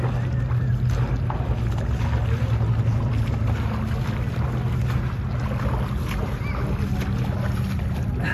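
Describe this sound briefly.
Water splashing and sloshing from a swimmer's arm strokes in a lake, over a steady low hum.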